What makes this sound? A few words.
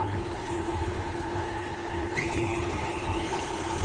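stand mixer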